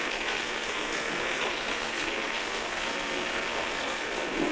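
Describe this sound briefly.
Loud, steady rushing of storm floodwater.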